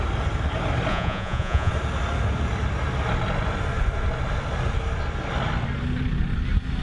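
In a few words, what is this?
diesel engine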